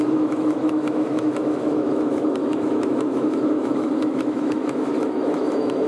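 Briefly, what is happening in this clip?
O gauge model coal train of hopper cars rolling past on three-rail track: a steady rumble and hum with rapid fine clicks throughout.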